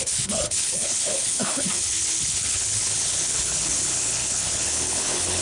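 Gravity-feed air spray gun spraying a test coat of paint onto a motorcycle body panel: a steady hiss of compressed air and atomised paint, with a few sharp clicks near the start.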